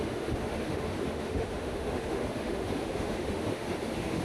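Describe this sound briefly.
Steady wash of ocean surf on the beach, with wind rumbling on the microphone.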